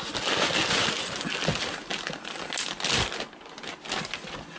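Mail packaging crinkling and rustling as it is handled and unwrapped, dense for the first three and a half seconds, then a few lighter crinkles about four seconds in.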